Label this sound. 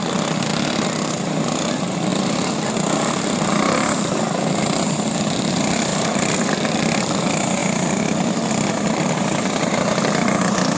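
kart engine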